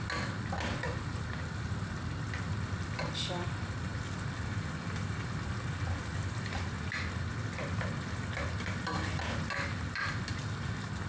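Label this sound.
stirring pot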